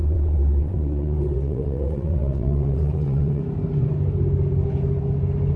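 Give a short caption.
City bus engine rumbling low as the bus speeds up, heard from inside the cabin.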